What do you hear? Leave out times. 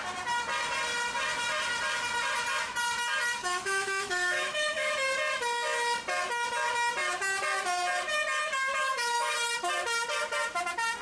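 Telolet horn on a Mercedes-Benz OH 1626 coach playing a quick tune of several horn tones.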